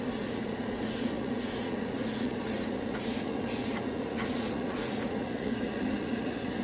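Airbrush spraying thinned lacquer paint onto a test card in a dozen or so short hissing bursts, which stop about five and a half seconds in. A spray booth exhaust fan hums steadily underneath.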